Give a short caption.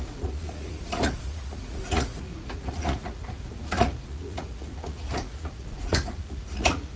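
Clothes hangers clicking and clacking against a closet rack as pants are handled and moved, about seven sharp clicks spread out irregularly, over a low steady hum.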